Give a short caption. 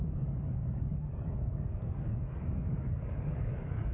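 Steady low wind rumble on the microphone of a moving e-bike, mixed with road and city traffic noise.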